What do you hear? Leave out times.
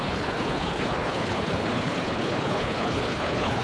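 Pacific Ocean surf breaking on the shore: a steady, even rush of white water, with no single wave crash standing out.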